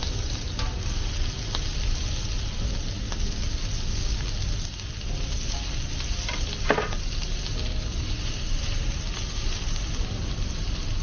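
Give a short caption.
Food sizzling steadily on a hot ribbed griddle plate, with a few sharp clinks of steel tongs against the plate as the pieces are turned and pressed.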